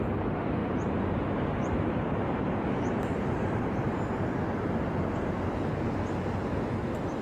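Ocean surf on a beach: a steady, unbroken wash of waves.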